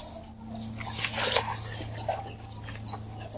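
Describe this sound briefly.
Frozen watermelon being bitten, broken and chewed close to the microphone.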